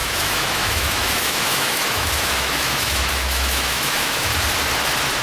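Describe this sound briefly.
Continuous crinkling and rustling of a large sheet of stiff white paper-like material wrapped around a moving dancer, with intermittent low rumbles underneath.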